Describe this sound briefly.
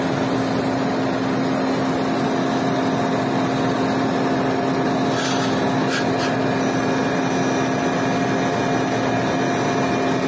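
Outdoor unit of a Gree Soyal 12,000 BTU split air conditioner running in heating mode.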